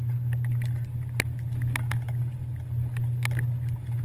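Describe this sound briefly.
Steady low drone of a passenger ferry's engines under way, with scattered sharp ticks of rain and spray striking the camera.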